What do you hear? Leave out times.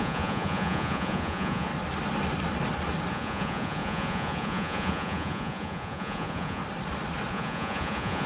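Rain falling on a car's windshield and roof, heard from inside the cabin as a steady, even hiss with a low rumble underneath.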